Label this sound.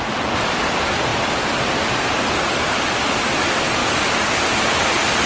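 ambient noise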